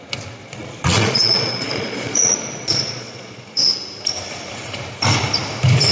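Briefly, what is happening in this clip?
Basketball game play in a large gym: a ball bouncing with scattered sharp thuds and short high sneaker squeaks on the court floor, echoing in the hall.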